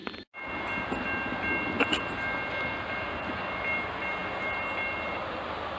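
A train horn sounding one long steady blast of several notes together over a steady rumbling noise. A sharp knock comes about one and a half seconds in. The sound drops out completely for an instant just before the horn starts.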